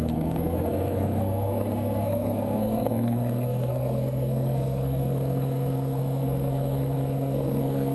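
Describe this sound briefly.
Slingsby T-67 Firefly's piston engine and propeller running at low power as the plane taxis.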